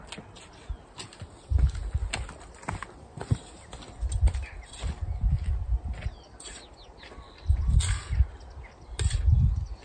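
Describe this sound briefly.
Hand trowel digging into soil.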